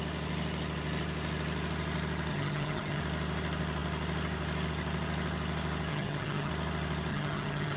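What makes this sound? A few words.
diesel engine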